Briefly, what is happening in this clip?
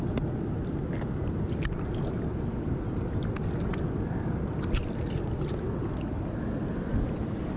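Steady wind rumble on the microphone over moving river water, with scattered small clicks and knocks.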